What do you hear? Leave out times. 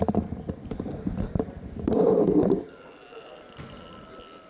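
Gymnasium sounds during a basketball timeout.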